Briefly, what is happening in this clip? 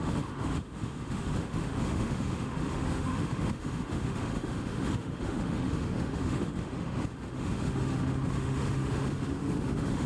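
Motorcycle cruising at freeway speed: a steady engine note under a constant rush of wind and road noise.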